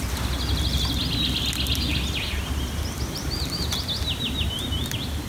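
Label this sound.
bird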